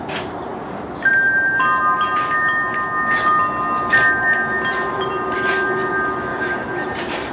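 Metal tube wind chime ringing: several tubes sound together about a second in and are struck again around four seconds, the tones holding and slowly fading.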